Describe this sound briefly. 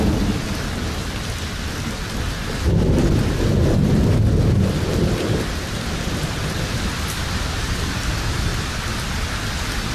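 Thunderstorm: steady rain with rolling thunder.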